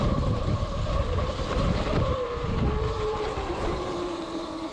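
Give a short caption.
Electric dirt bike's motor whining while riding.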